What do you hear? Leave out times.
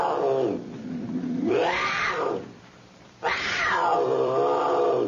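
A wild cat calling: three drawn-out, pitched calls with short gaps between them, each bending up and down in pitch, the last the longest.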